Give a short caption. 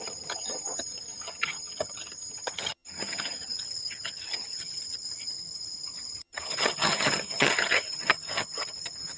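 Forest insects drone steadily on two high, shrill tones, over crackling and rustling of dry leaf litter as mushrooms are picked from the forest floor by hand.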